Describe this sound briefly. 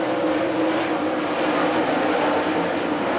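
Several dirt late model race cars' V8 engines running hard as the field laps a dirt oval, loud and continuous with no letup.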